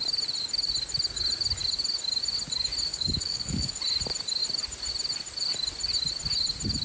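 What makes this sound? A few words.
footsteps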